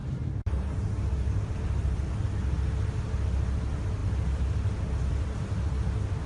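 Lifeboat engines running steadily under way, a heavy low rumble mixed with rushing wind and water. The sound drops out for an instant just under a second in, then carries on unchanged.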